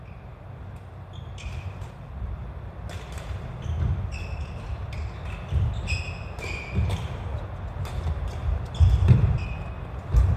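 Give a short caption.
Badminton singles rally.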